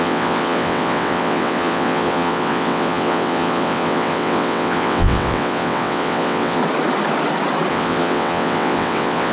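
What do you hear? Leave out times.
Steady rush of creek water running through a beaver dam.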